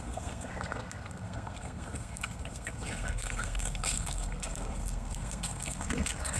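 Dry fallen leaves crackling and rustling under dogs' paws, with one short bark about five and a half seconds in, the loudest sound.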